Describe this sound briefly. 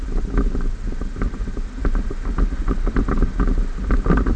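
Ford F-150 pickup with a 5.0 L V8 driving over sand: a steady low rumble with wind on the microphone, and many irregular knocks and rattles.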